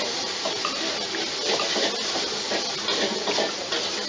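Metal spoon and fork clinking and scraping against a ceramic plate while eating, a few sharp clicks over a steady background hiss.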